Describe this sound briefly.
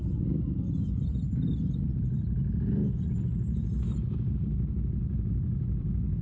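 Quad ATV engines running steadily.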